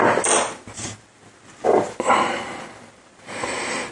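Small metal parts of a lock cylinder clinking against each other and the tabletop as they are handled: a quick cluster of light clinks at the start, then a short scraping rub about two seconds in.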